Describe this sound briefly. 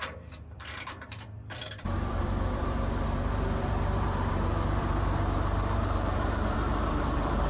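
Hand ratchet clicking in short bursts as the bolts of an aluminium catalytic-converter shield are tightened under a 2023 Toyota Tundra.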